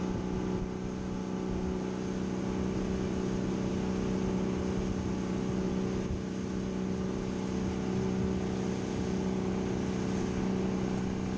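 300-horsepower outboard motor running at speed, heard up close from the stern, holding a steady pitch over the constant rush of the boat's wake.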